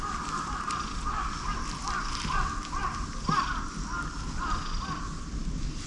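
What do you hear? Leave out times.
Birds calling outdoors: a long run of short calls in quick succession, over a low rumble of wind on the microphone.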